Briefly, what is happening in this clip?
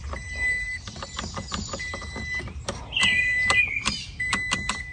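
Keys clicking and jingling as the key goes into the truck's ignition and is turned, with a thin high beep tone sounding on and off and birds chirping.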